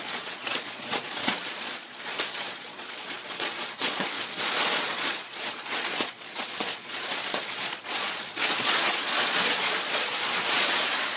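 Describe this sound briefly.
Shipping bag and inner packaging being opened and handled by hand.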